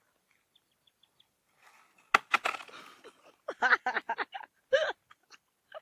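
A tree branch snaps with one sharp crack about two seconds in, followed by the rustle and crash of the leafy branch coming down. A second later, voices break out in short, excited bursts.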